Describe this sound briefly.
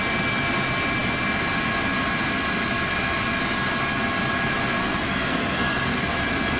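Coast Guard HH-65 Dolphin helicopter heard from inside the cabin in flight: steady engine and rotor noise with several high whining tones over it. The whine shifts slightly in pitch a few times.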